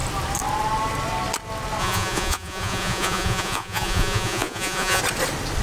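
Large kitchen knife chopping through a raw whole chicken onto a wooden block: five sharp knocks about a second apart.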